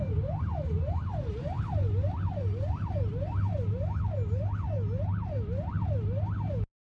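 A siren wailing rapidly up and down, about one and a half to two sweeps a second, over a low engine rumble. It cuts off suddenly about six and a half seconds in.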